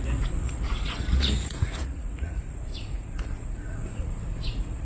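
Insects keep up a steady high-pitched trill while a bird gives a few short, falling chirps about a second and a half apart.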